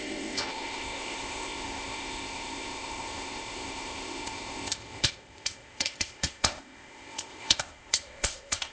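Hydraulic press running with a steady pump hum for about five seconds. Then a rapid run of sharp plastic cracks and snaps as the ram crushes a hollow plastic action figure, with the heaviest bang near the end as the figure gives way.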